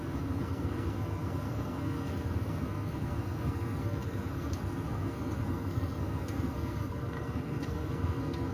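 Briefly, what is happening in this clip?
A steady motor hum with a constant mid-pitched tone, over the sizzle of glutinous rice cake rolls frying in oil in a pan, with a few faint taps.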